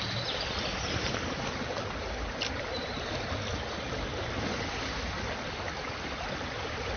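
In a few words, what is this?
river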